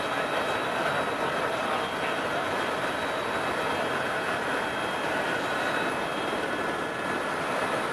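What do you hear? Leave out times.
Steady cabin noise of a tour helicopter in flight: a constant rush of engine and rotor noise with a few thin, steady high-pitched whining tones over it.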